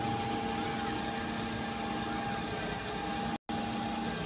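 Truck-mounted concrete boom pump running: a steady engine and hydraulic drone with a few steady hum tones. It cuts out for an instant about three and a half seconds in.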